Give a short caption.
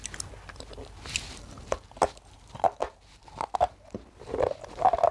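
Mouth biting into and chewing black shale clay, with many small crisp crunches.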